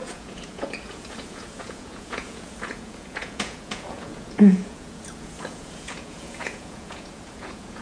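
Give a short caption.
A person chewing a mouthful of soft, sauce-coated giant fusilli pasta, with short, soft clicks and wet smacks scattered throughout.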